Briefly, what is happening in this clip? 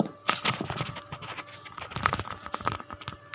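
Handling noise on a phone's microphone as the phone is moved and passed.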